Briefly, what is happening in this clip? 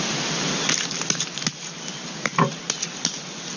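Hands digging damp soil and packing handfuls of mud onto a ball of clay: a string of short knocks and pats.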